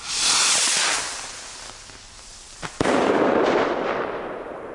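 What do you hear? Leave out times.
Two Pyrostar Sky Salute rockets fired one after another. Each lifts off with a short rushing hiss.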